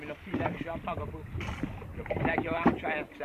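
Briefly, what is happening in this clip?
People talking on and off, not clearly made out, over a steady low rumble of wind on the microphone.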